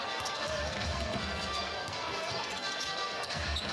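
A basketball being dribbled on a hardwood court, low thumps under a steady hum of arena crowd voices.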